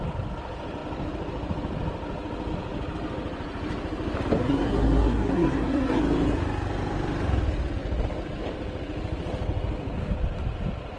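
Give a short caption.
Small-displacement (51–125 cc) scooter riding along with a steady engine drone and wind rush.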